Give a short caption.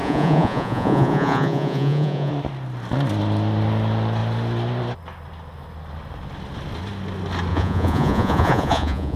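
Rally cars passing one after another at speed on a dirt forest stage, engines revving hard and climbing through quick gear changes, tyres crunching over gravel. Between passes, an engine fades off into the distance before the next car approaches.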